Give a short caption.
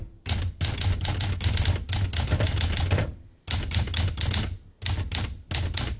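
Typewriter keys clattering in rapid runs of strokes, pausing now and then between lines.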